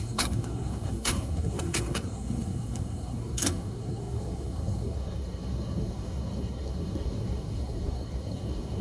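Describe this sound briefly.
A few separate light clinks over a low steady background rumble.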